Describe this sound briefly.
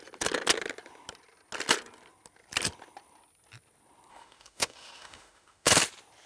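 Full-auto .22 LR AR conversion (CMMG upper, four-inch barrel) firing through a titanium KGMade Swarm 22 suppressor.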